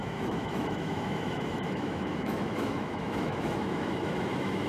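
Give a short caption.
Electric commuter train pulling out along the platform.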